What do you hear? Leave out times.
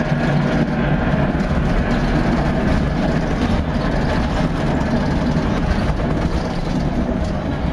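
Volvo Wright Renown bus heard from inside while under way: loud, steady engine and drivetrain noise with a churning sound likened to a washing machine, which the uploader guesses is a failed differential.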